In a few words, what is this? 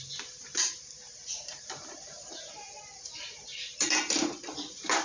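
ladle in pot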